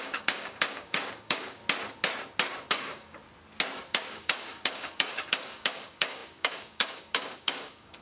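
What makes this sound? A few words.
hammer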